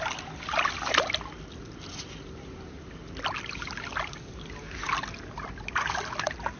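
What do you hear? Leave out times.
Hands and arms sloshing and splashing through shallow muddy water, in irregular bursts.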